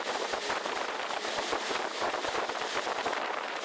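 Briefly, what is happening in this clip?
Jet ski under way on open water: a steady rushing, crackling noise of wind buffeting the microphone over the craft's engine and water spray.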